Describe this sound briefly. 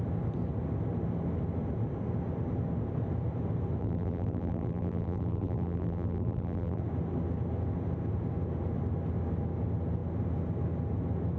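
Cabin drone of a Bombardier Dash 8 Q400's turboprop engine and propeller on final approach, heard from inside the cabin beside the nacelle: a steady low hum with constant propeller tones.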